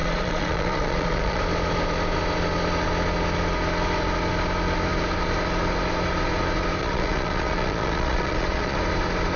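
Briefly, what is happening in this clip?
Honda CRF250 Rally's single-cylinder engine running steadily at expressway cruising speed, with a constant low rumble.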